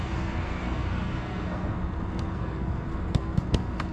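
Soccer balls being struck during goalkeeper drills: a handful of sharp thuds in the second half, over a steady low outdoor rumble.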